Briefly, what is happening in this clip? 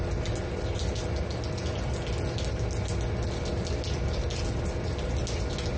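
Steady rain, with many close drops and drips striking in quick, irregular ticks over a faint steady hum.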